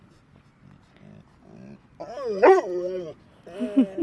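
A dog vocalising at another dog through a fence: one long call about two seconds in that rises and then falls in pitch, followed by a few shorter calls near the end.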